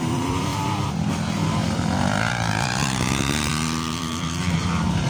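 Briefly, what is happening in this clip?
150 cc class motocross dirt bikes racing past, their engines revving up and down in repeated rising and falling passes, with people's voices mixed in.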